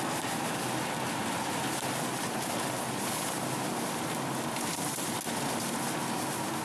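Car driving along a country road, heard from inside the cabin: a steady rumble of engine and tyres. A few short sharp clicks cut through it, the loudest a little after four and a half seconds in.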